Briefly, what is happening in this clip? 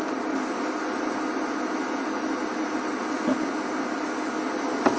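Game-drive vehicle's engine idling steadily, with a few faint snaps from a young elephant feeding in dry grass close by.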